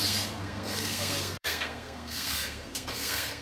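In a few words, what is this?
footsteps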